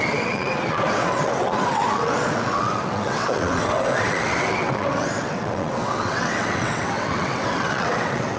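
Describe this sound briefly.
Several electric 1:10 RC off-road buggies racing: motors whining, pitch climbing with each acceleration and falling away into the corners, again and again, over a steady hiss of tyres on the carpet track. Sharp knocks a few times from landings or hits.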